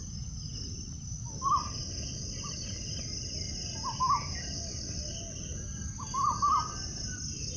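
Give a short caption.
Birds calling.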